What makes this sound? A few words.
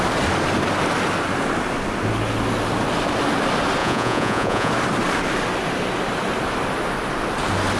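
rain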